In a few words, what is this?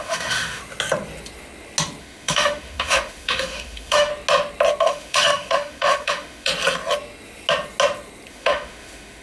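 spoon stirring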